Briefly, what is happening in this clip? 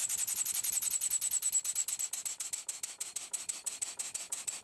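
A large model oscillating steam engine running steadily at low pressure, each stroke giving a hissing exhaust puff in a rapid, even rhythm.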